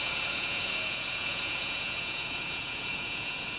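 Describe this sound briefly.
Mercedes-Benz coach's rear-mounted diesel engine running steadily at standstill, heard close to the open engine compartment, with a steady high-pitched whine over the engine noise.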